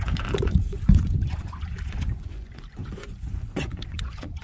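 Wind rumbling on the microphone aboard a small fishing boat, with small clicks and knocks as fishing tackle is handled and one low thump about a second in.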